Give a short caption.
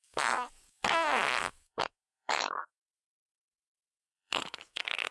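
A series of farts.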